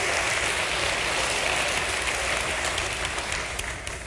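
A large congregation applauding in a big hall. The clapping builds, holds, then dies away near the end.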